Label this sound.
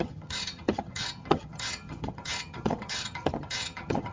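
ratcheting wrench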